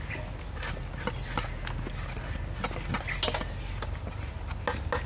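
Kitchen knives working fish on wooden chopping blocks: scattered light scrapes and taps, then three sharp chops in quick succession near the end.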